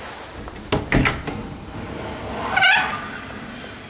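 A wooden cabinet door being opened: the latch and door click and knock about a second in, then the hinge gives a short rising squeak near three seconds, the loudest sound.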